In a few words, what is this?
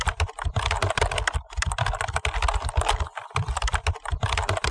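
computer keyboard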